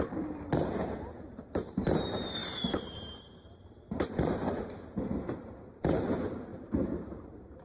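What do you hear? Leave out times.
Fireworks going off.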